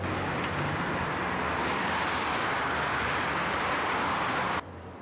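City road traffic noise: a steady rush with a low rumble, swelling in the middle and cutting off suddenly near the end.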